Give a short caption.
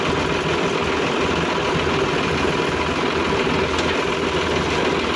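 Sonalika DI 745 III tractor's diesel engine idling steadily.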